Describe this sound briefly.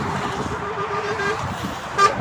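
Motorway traffic passing with steady tyre and engine noise.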